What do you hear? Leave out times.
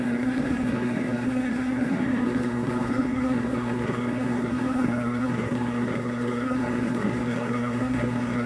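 A few light clicks.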